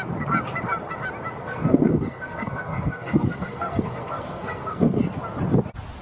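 Canada geese honking in a rapid series of short calls, with one louder honk near the end. Strong wind gusts buffet the microphone now and then.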